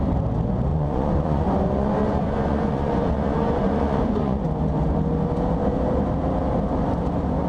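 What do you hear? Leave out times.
Mazda MX-5 race car's engine heard from inside the cabin, its pitch rising and falling as it revs through the gears under hard driving, over a steady low rumble of road and wind noise.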